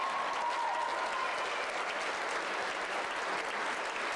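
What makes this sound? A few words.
applause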